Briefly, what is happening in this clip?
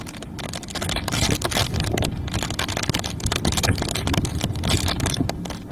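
Tropical-storm wind and rain on the microphone.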